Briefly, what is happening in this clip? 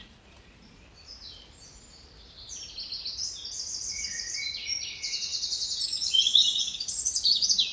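Songbirds singing in repeated phrases of rapid, high trills and chirps, in three bouts separated by quieter gaps.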